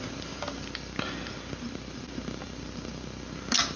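A metal can of Goof Off remover being handled and its cap worked open: a few faint small clicks, then one sharp click near the end.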